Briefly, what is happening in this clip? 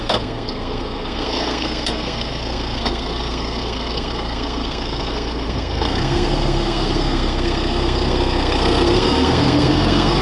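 Belarus MTZ 892.2 tractor's four-cylinder turbodiesel (TKP 6 turbocharger), heard from inside the cab.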